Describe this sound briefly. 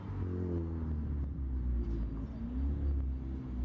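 Geiger-tuned Chevrolet Corvette C6's V8 engine rumbling loudly as the car approaches, its pitch rising and falling with the throttle.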